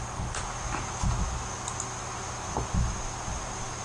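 Steady room-tone hiss with a faint high-pitched whine and a low rumble that rises and falls, broken by two or three faint clicks.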